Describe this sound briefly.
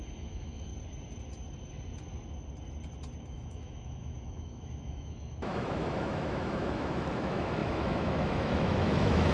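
An E7/W7 series Hokuriku Shinkansen train passing through a station non-stop at high speed.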